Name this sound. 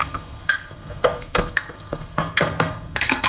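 cat food tin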